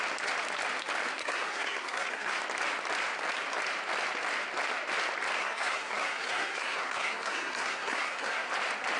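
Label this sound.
audience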